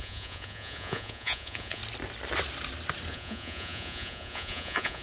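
Lettuce leaves rustling and crackling with scattered soft clicks as a large lettuce plant is handled and pulled up out of the soil, with one sharp click near the end.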